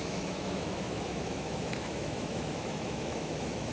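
Steady rushing of a waterfall and the river below it, an even noise with no break.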